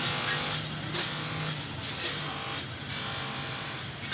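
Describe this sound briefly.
Motor-driven polishing buffing wheel spinning on its spindle with a workpiece pressed against it: a steady whirring hum with a hiss of buffing.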